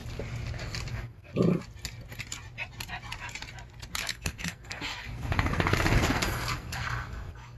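Small dog making short vocal sounds as it moves about on a padded dog bed: a brief pitched sound about one and a half seconds in, and a longer, louder rough sound about three-quarters of the way through.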